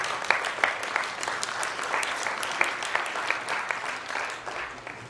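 An audience applauding, starting suddenly and dying away near the end.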